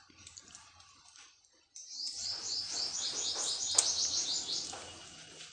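A small bird chirping a fast run of repeated high notes for about three and a half seconds, starting about one and a half seconds in. Faint scraping of a vegetable peeler on mango skin comes before it.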